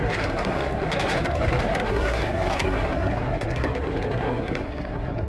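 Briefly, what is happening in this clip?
Rally car engine running hard, heard from inside the cabin, with gravel and stones clicking and knocking against the underbody as the car drives a loose dirt road.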